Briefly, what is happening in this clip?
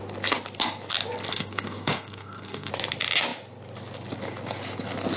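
Clear plastic shrink wrap being ripped and peeled off a product box.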